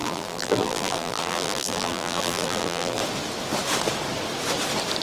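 Footsteps over a floor littered with sticks, leaves and rubble, with scattered sharp snaps and cracks underfoot.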